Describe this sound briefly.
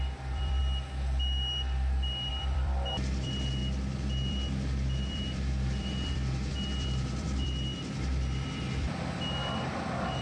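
Asphalt paving machinery running, with tandem road rollers and a tracked asphalt paver working together.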